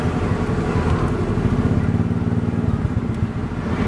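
A steady low motor-like rumble dominates throughout, over the fainter sizzle of sempolan skewers deep-frying in a pan of bubbling oil.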